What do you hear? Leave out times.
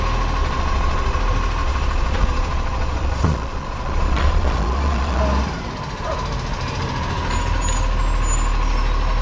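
Side-loading garbage truck running close by, its engine a steady low rumble under a steady whine, while its automated arm lifts and tips green-waste wheelie bins, with several sharp knocks and bangs spread through.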